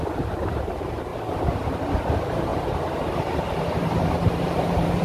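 Gusty wind buffeting the microphone, a steady low rumble. A faint steady hum joins about three and a half seconds in.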